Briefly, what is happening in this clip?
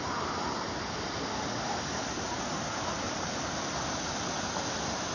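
Mountain stream cascading over rocks: the steady rush of white water.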